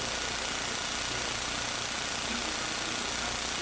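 Steady hiss and low hum of room tone, even throughout, with no distinct sounds.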